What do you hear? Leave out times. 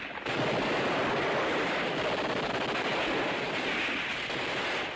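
Sustained battle gunfire: rapid machine-gun and rifle fire, nearly continuous.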